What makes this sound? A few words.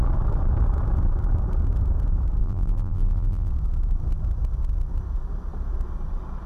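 car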